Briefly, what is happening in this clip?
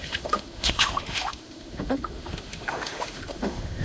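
Water trickling and splashing at the water's edge, with irregular light knocks and clatter.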